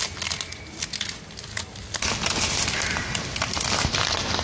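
Crinkling and crackling of a plastic snack packet being handled and torn open by hand, busier and louder in the second half.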